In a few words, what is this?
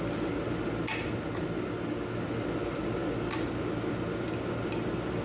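metal parts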